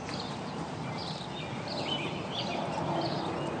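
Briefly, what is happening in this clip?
A horse walking on grass, its hoofbeats faint, with many short high bird chirps throughout.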